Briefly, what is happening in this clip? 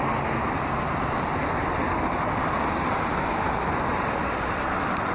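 Steady road traffic noise from cars passing on a busy multi-lane city street.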